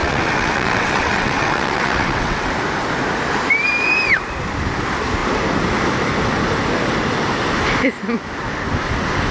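Breaking sea surf washing over rocks, a steady rush of waves, with a child's high-pitched shriek about three and a half seconds in.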